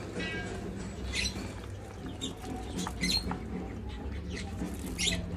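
Newborn puppies squeaking: short, high-pitched squeaks, about six of them scattered over a few seconds.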